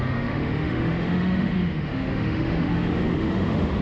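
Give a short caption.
Motorcycle engine running while riding on the road, its note climbing and dropping back a couple of times, over steady wind and road rush.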